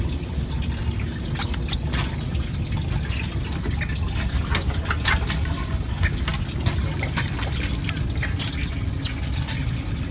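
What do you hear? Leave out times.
Small water sounds: dripping and lapping at the boat's hull, with scattered sharp clicks over a steady low rumble.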